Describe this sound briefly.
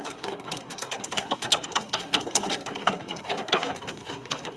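Rain falling, heard as a steady hiss with a dense, irregular crackle of individual drops hitting close by.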